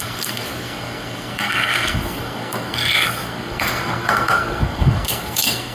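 Cornmeal scooped from a plastic bag into a metal measuring cup and levelled off with a knife. The plastic crinkles, the blade scrapes across the cup, then several sharp clinks and taps of metal on metal and on a ceramic bowl, the loudest near the end.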